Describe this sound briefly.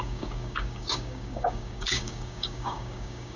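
A person chewing a soft blueberry-topped waffle close to the microphone.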